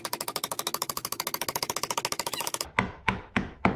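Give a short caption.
A wooden support block being knocked into place between a wooden boat's hull frames.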